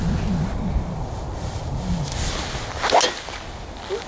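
A driver tee shot: a brief swish of the club, then one sharp crack of the clubhead striking the ball about three seconds in, the loudest sound here. Low wind rumble on the microphone underneath.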